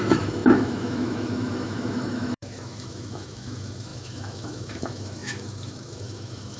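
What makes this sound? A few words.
pot lid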